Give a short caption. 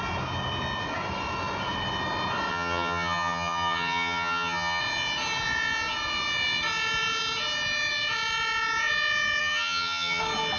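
Several German fire brigade two-tone sirens (Martinshorn) sounding at once, each alternating a high and a low note, overlapping out of step at different pitches.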